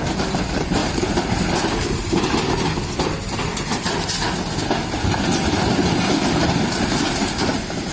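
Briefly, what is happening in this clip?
Tractor diesel engine running hard under a heavy load, loud and steady, with a dense rattle of small clicks over it.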